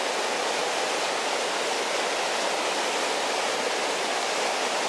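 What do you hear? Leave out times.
Shallow rocky stream rushing over stones, a steady rush of water.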